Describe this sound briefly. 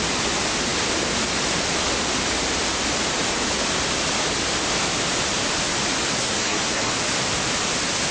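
Steady, loud rush of a mountain brook cascading over boulders and down a waterfall in a narrow rock gorge.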